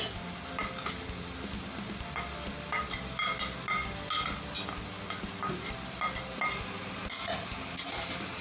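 Wooden spoon knocking and scraping chopped seasonings out of a glass bowl into an aluminium pressure cooker, giving a series of short clinks, then two louder scraping strokes near the end as the mix is stirred. A faint sizzle of the frying meat runs underneath.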